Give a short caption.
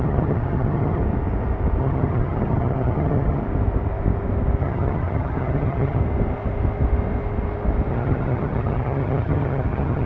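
Yamaha NMAX scooter's single-cylinder four-stroke engine and CVT droning at highway speed, heard from the rider's seat with steady wind rush and road noise.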